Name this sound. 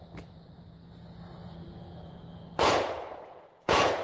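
pistol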